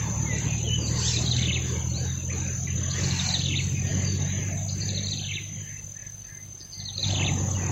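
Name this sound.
bird chick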